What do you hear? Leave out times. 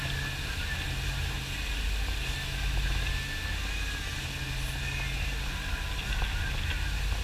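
Cabin cruiser running at speed: a steady low engine drone with rushing wind and water from the hull's wake.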